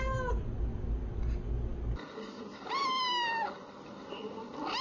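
A cat meowing three times: a short meow at the start, then two longer, higher-pitched meows about two and a half and four and a half seconds in, the last one the loudest.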